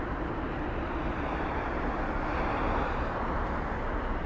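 Steady rumble and hiss of a moving vehicle, even and unbroken.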